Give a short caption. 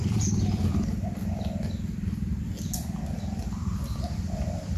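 Porcupines chewing and gnawing on carrots and vegetables: a fast, continuous crunching and munching close by. Birds coo in the background.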